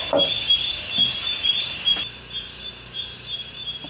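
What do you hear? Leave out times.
Crickets chirping steadily, with scattered clinks and knocks of clay pots and metal utensils being handled.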